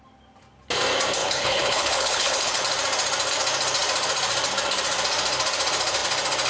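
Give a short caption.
Small metal-cutting bandsaw slicing through a 3 mm brass strip.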